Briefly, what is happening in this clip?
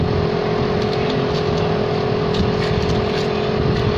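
A steady machine hum with a held tone over a low rumble and a few light clicks.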